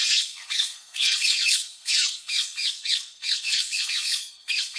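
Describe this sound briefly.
Ring-necked parakeet squawking.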